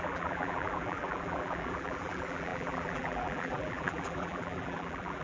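Steady city street traffic noise: a continuous wash of passing cars and road noise.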